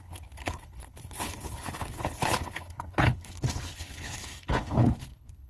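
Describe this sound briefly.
Packaging being torn and crinkled open by hand.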